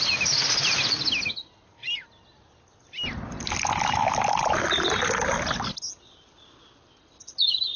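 Dry cement powder poured from a small carton into a miniature mixer's can drum, a dry hiss that stops about one and a half seconds in. About three seconds in, water is poured from a small cup onto the powder, splashing for two to three seconds. Birds chirp in the gaps.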